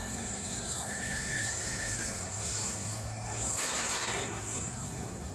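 Armoured vehicle running across a dirt field: a steady low rumble under a noisy rush, with a sudden loud burst of noise about three and a half seconds in that fades within about half a second.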